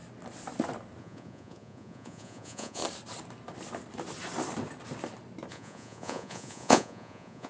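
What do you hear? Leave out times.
A folding knife blade slicing through packing tape and cardboard along the seams of a parcel, giving irregular scratchy cutting and tearing strokes.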